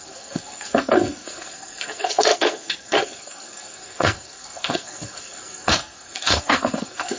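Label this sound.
bamboo knocking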